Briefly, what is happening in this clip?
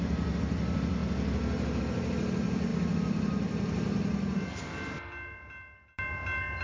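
Amtrak GE P42DC diesel locomotive pulling into the station and passing close by, its engine rumbling louder as it nears.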